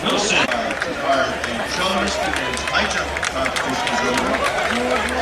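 A public-address announcer speaking over stadium loudspeakers, with a steady low hum underneath.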